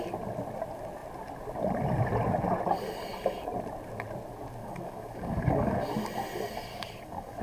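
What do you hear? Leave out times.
A scuba diver breathing through a regulator, recorded underwater.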